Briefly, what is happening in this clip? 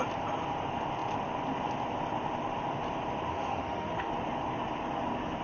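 A truck's engine and road noise heard steadily from inside the cab while driving, with a few faint ticks.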